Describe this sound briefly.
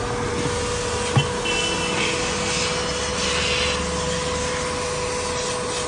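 Rubbing and scraping as floor-mat material is worked into a car's interior, over a steady motor hum.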